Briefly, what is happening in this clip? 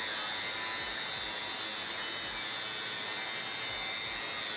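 Angle grinder with an abrasive cut-off disc cutting through the steel wall of a compressor air receiver tank, a loud steady grinding screech with the motor at full speed.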